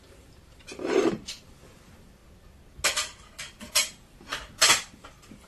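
Dishes and utensils being handled: a soft rubbing or scraping about half a second in, then a few sharp clinks and knocks in the second half, the loudest near the end.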